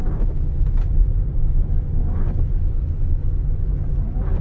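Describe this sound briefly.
Inside a car driving on a wet road: a steady low rumble of engine and tyres on wet tarmac.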